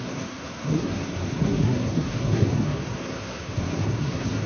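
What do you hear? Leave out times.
Heavy rain falling steadily, with thunder.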